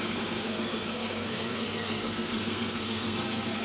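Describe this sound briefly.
Startrite vertical bandsaw running and ripping a deep board stood on edge.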